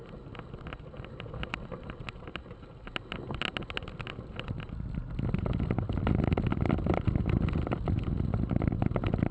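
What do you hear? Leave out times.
Mountain bike rolling along a gravel dirt road, tyres crunching over stones and the bike rattling with a dense run of small clicks.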